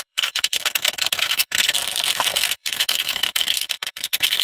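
Quick, irregular small clicks and taps: a screwdriver turning out the screws of a plastic push light's back cover while the plastic housing is handled.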